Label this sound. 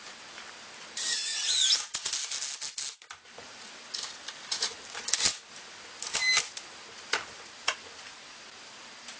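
scroll saw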